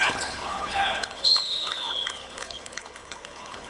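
Players shouting on a hard outdoor court as a goal goes in. A high whistle sounds about one and a half seconds in, falling slightly in pitch over nearly a second, with sharp thuds of the ball and feet on the court throughout.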